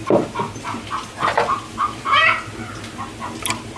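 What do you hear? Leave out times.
Hens clucking in quick runs of short calls, with sharp clinks and knocks of a cup and utensils against a metal pail as ingredients are tipped in.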